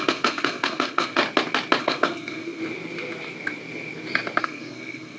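Fingernails tapping rapidly and evenly on a cardboard soap box, about six taps a second, stopping about two seconds in. Then a few faint ticks and rustles as the box is handled.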